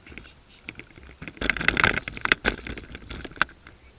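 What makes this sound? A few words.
fishing reel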